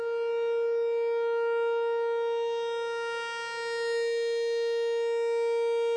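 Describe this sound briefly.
Outdoor civil defense warning siren sounding its monthly test: one steady, unwavering tone, slowly swelling and fading in loudness.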